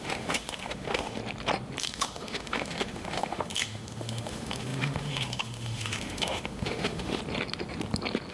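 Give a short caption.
Close-miked eating of a cheeseburger and fries: biting and chewing with a dense run of small, sharp wet mouth clicks throughout.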